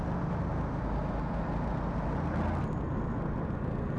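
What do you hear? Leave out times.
Motorcycle riding at road speed, its engine rumble mixed with heavy wind noise on the camera microphone.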